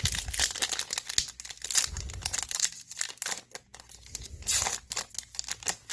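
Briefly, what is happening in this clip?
Hands tearing open a baseball card pack wrapper and crinkling it.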